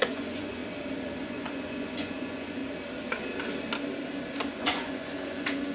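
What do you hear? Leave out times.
Shrimp and scallops being cooked in a pan.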